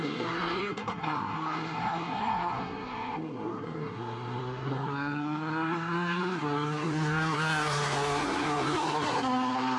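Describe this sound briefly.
Race car engines revving hard as cars pass one after another, with quick stepped gear changes and the pitch falling as each car goes by.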